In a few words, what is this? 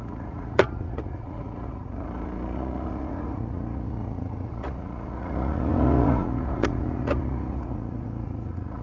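motorcycle engine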